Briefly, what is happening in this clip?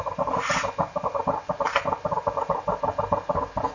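Crepe sizzling with a fine, rapid crackle on a hot oiled cast-iron dosa tawa while it is rolled up with a steel ladle.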